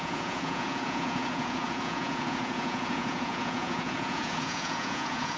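Portable band sawmill with its engine running steadily, an even hum with a high hiss and no changes in speed.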